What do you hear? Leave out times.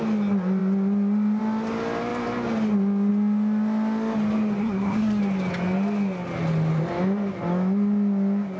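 Peugeot 309 rally car's engine heard from inside the cabin at stage pace.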